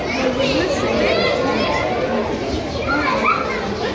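Overlapping chatter of several people, children's voices among them, with no single clear speaker.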